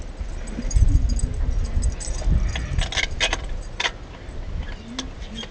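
Metal clinking and rattling of a wrench and bolts on a car alternator being loosened for removal, a run of irregular sharp clicks in the second half. Low bumps and rumble in the first half.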